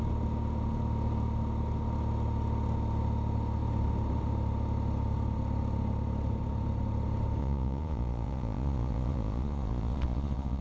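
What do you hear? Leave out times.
BMW R1200 GS Adventure's boxer twin engine running steadily while the motorcycle is ridden along the road.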